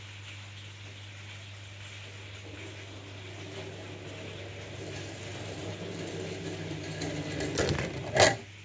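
A small rubber-band-powered car with CD wheels and loose 3D-printed and plastic parts rolling and rattling across a laminate floor, growing louder as it comes closer, then a sharp knock just before the end as it runs into something.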